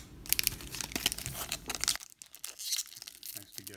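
A foil baseball card pack (2019 Topps Series 2) being torn open by hand: a dense run of sharp crackling tears, really loud, then softer scattered crinkles of the wrapper from about two seconds in.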